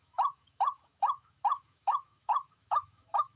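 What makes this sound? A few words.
waterhen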